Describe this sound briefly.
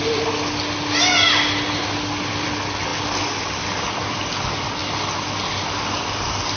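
Steady splashing rush of thin water jets pouring from spouts into a swimming pool, over a faint steady low hum.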